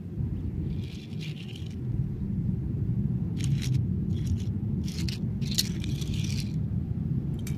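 Small diecast toy cars being set down and pushed by hand on rough asphalt: several short gritty scrapes of wheels and bodies on the pavement, over a steady low rumble.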